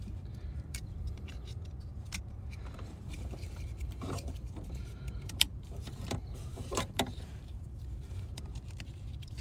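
Scattered sharp plastic clicks and taps as a replacement blower motor resistor is handled and fitted into its wiring connector, the loudest click about five and a half seconds in and two more close together soon after, over a low steady hum.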